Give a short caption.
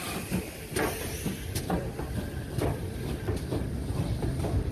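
Steam train on the move.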